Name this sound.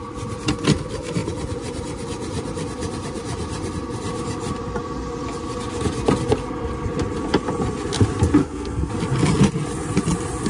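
slag hammer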